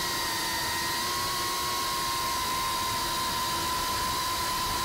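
FPV drone's motors and propellers whining at a steady pitch over rushing air noise, picked up by the drone's own onboard camera.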